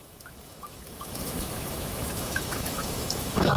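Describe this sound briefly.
Fuel draining from a tractor's fuel filter onto dirt during filter cleaning.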